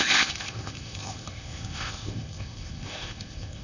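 A heap of wet small fish sliding and slapping out of a metal bowl into a plastic basket, a rush that dies away about half a second in. After that there are only faint, brief handling sounds.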